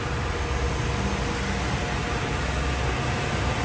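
Steady low machinery hum with a faint, even whine, unchanging throughout.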